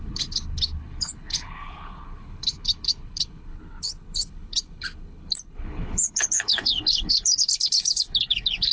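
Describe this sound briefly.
A caged leaf warbler (柳莺) singing.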